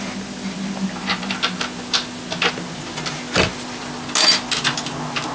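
Small metallic clicks and ticks of screws and hardware being handled while fans are fitted to a PC water-cooling radiator, with a knock about three and a half seconds in and a louder metallic clatter a second later. A faint steady low hum sits underneath.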